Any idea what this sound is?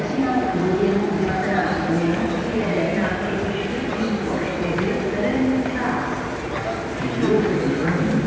Soundscapes > Urban
Prague - Praha central station
Enregistrement gare de Prague / recording at Praha central station. Summer 2024
Announcement, Gare, Railway, Station, Train